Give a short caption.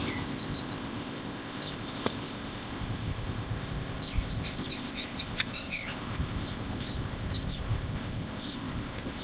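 Red-wattled lapwing calling: runs of short, sharp, falling notes repeated in quick series, coming in bursts with pauses between, over steady outdoor background noise.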